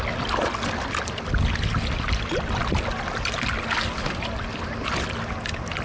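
Water splashing and lapping around a Grabner Holiday 2 inflatable kayak as it is paddled, with many small irregular splashes. A steady low rumble of wind on the microphone runs under it.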